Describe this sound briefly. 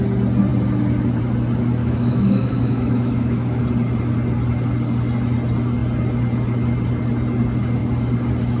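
Steady low hum of a reef aquarium's pumps, over a faint even hiss.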